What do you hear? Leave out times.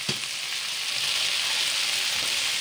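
Okra and other vegetables sizzling as they fry in a pan.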